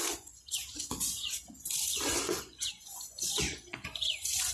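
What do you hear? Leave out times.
Asian elephants feeding close by: irregular rustling, tearing and crunching as they pull up and chew grass and shrubs and scuff the ground.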